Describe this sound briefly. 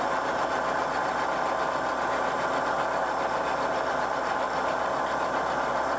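Turn-Pro vertical milling machine's spindle running steadily with an end mill cutting across the top of a part as the table is fed in X, a steady hum with several steady tones.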